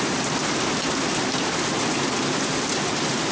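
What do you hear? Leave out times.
Heavy downpour of rain falling steadily, a dense even hiss with scattered sharper drop hits.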